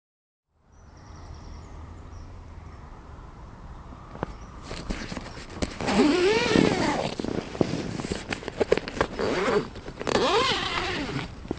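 Snugpak Ionosphere bivvy tent's door zip being pulled open in several long strokes, each rising then falling in pitch as the pull speeds up and slows, with nylon fabric rustling between pulls.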